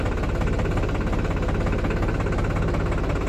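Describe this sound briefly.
Tractor's diesel engine running steadily with an even clatter, heard from the driver's seat.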